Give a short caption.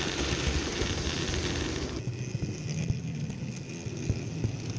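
Model trains running on the layout's track, their wheels and motors making a steady rattle.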